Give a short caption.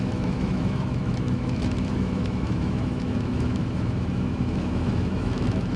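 Cabin noise of a Boeing 757 taxiing: a steady engine drone with a low hum and rumble, heard from inside the cabin.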